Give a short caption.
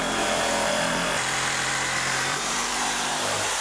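An electric power tool running steadily under load.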